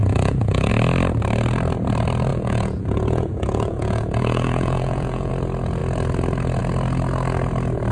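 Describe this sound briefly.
ATV engine revving and labouring as the quad churns through deep pond water, with a heavy hiss of spray and repeated surges of splashing.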